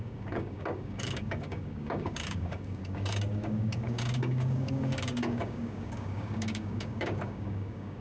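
Socket ratchet tightening an engine mount nut: scattered sharp clicks and metal clinks, over a steady low hum that swells around the middle.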